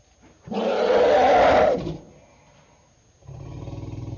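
African elephants calling. About a second in there is a loud, harsh, trumpeting blast lasting just over a second. Then, about three and a half seconds in, a lower, quieter call with a deep buzzing tone follows.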